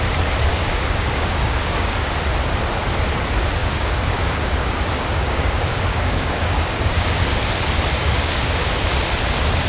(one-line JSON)
{"title": "TaoMi River, 桃米里 Puli Township - the stream", "date": "2015-06-10 17:24:00", "description": "Next to the stream", "latitude": "23.94", "longitude": "120.92", "altitude": "488", "timezone": "Asia/Taipei"}